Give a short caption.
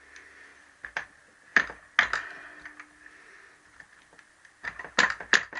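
Metal-on-metal clicks and clinks of a spanner working on the big-end cap nuts of a Triumph T120R connecting rod.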